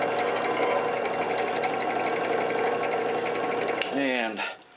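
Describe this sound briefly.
Benchtop drill press running with a hole saw cutting through an acrylic lens: a steady motor hum under a fast, even chatter of the teeth in the plastic.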